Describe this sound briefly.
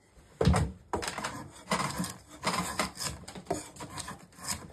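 Drawknife shaving a riven spruce stool leg.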